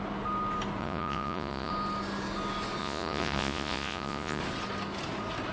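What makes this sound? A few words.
reversing alarm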